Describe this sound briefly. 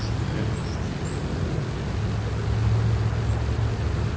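Outdoor background.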